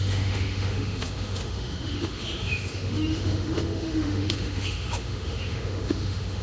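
Eating sounds: a person slurping and chewing fried noodles, with scattered small clicks, over a steady low hum. Faint bird chirps in the background.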